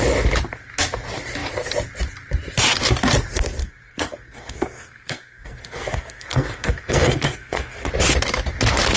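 Handling noise from a sneaker being turned over in the hands: irregular rustling and scuffing with scattered sharp clicks.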